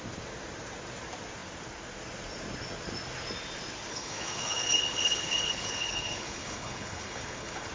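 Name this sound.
street traffic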